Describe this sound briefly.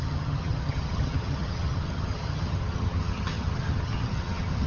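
Steady low rumble of passing road traffic, with an engine hum swelling at times and a few short hisses like heavy-vehicle air brakes.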